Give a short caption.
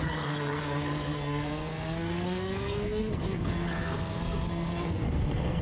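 Rotax DD2 kart's 125cc single-cylinder two-stroke engine heard onboard at racing speed. Its pitch climbs steadily along the straights and drops sharply into the corners, several times over, with wind and road noise alongside.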